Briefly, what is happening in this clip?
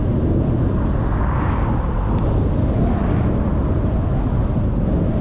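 Steady low rumble of a car driving on city streets: road and wind noise.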